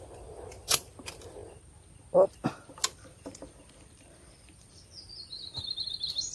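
Pruning shears snipping thin bamboo twigs: a few sharp snips between about a half and three seconds in. Near the end a bird calls with a quick run of chirps that drops in pitch and then rises.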